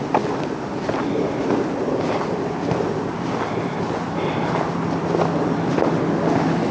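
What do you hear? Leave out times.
Steady drone of distant highway traffic.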